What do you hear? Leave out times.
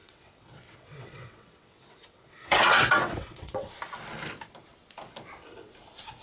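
A Phillips screwdriver and the plastic end caps of a treadmill's rear roller being handled: scattered small clicks and scrapes as screws are turned and the caps worked loose.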